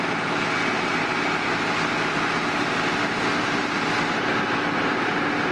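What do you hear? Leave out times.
Wirtgen W2200 cold milling machine running: a loud, steady drone of its large diesel engine and the grinding of the milling drum, with steady engine tones under it.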